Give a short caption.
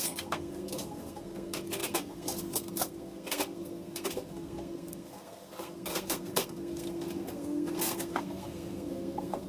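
Scattered light metal clicks and taps as steel bottom-shelf slats are set into a gas grill's cart frame and bolts are screwed in through the panel, over a steady low hum.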